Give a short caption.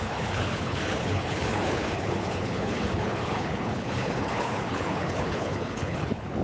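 Double-stack intermodal freight train's loaded well cars rolling past on steel rails, a loud, steady noise of wheels on track.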